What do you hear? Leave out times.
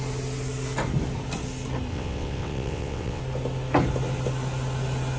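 A motor running at a steady speed, with a few sharp metallic knocks scattered through.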